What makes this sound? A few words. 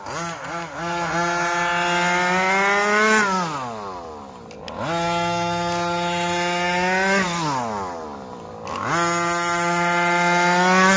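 RC car engine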